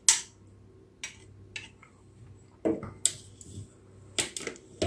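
Metal spoon scraping and tapping against the inside of a plastic blender chopper bowl as milkshake is scooped out: a few short scrapes and clicks with quiet gaps between, a cluster of them near the end.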